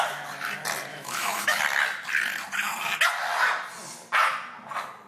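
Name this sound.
dog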